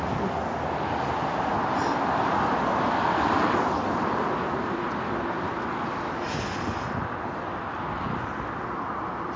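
Road traffic noise: a car passing, its tyre and engine noise swelling to a peak about three and a half seconds in and then fading.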